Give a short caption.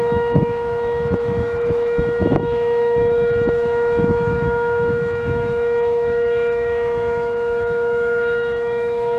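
Sentry 10V outdoor warning siren sounding a steady single tone during a tornado siren test.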